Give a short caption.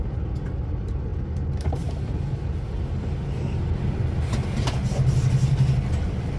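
Truck engine running, heard from inside the cab as the truck moves slowly.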